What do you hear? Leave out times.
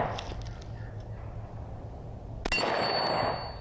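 Zastava M57 Tokarev pistol firing 7.62x25mm rounds.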